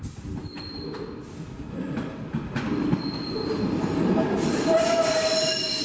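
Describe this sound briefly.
SEPTA Broad Street Line subway train running slowly around a tight curve.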